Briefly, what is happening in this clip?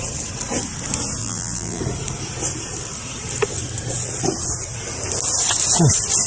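Leaves rustling and handling noise as a camera is pushed through milkweed foliage, with a few sharp clicks. Behind it runs a steady, high insect chorus.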